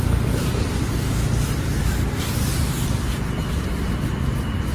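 Steady low rumble of road traffic, with a faint thin high tone coming in about three seconds in.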